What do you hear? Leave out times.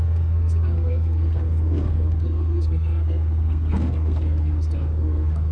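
Steady low drone of a car's engine and tyres on a wet freeway, heard inside the cabin, with a muffled voice talking over it.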